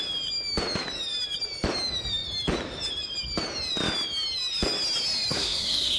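Royal Fireworks 'Screaming Salute' firework cake firing a rapid string of whistling shots. Each whistle falls in pitch over about a second and overlaps the next, with sharp bangs every half second to second.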